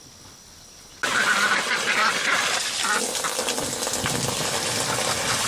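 Water from a garden hose splashing into pans on the dirt floor of a duck shelter, with ducks quacking over it. It starts suddenly about a second in, after a quiet stretch with a faint steady high tone.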